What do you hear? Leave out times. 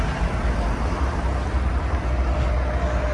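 Steady low outdoor rumble of traffic and wind on the microphone.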